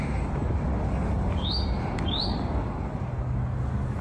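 A bird gives two short rising chirps about two seconds in, over a steady low background rumble.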